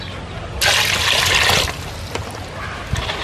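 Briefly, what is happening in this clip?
Water poured from a scoop into a basin of mantis shrimp.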